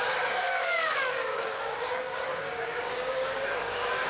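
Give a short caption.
Several 2007 Formula One cars' 2.4-litre V8 engines running at high revs, overlapping one another. Their pitch slides down and climbs back up through the gear changes.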